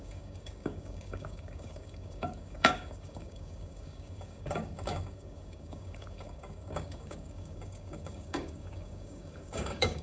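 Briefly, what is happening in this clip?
A wooden spoon stirring and lifting chicken pieces in a pot of broth: liquid sloshing and splashing, with scattered knocks of the spoon against the pot, over a steady low hum.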